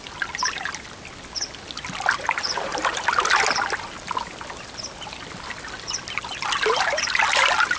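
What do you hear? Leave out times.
Pond water splashing and trickling, with several louder splashes, as of koi churning at the surface.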